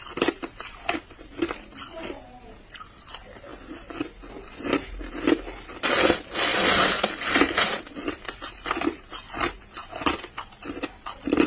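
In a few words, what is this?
ice chewing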